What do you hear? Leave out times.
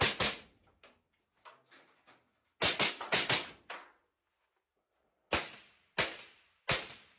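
Semi-automatic AR-15-style rifle firing strings of shots from inside a shooting shed, each report with a short ringing tail. First come a few quick shots and a fast cluster.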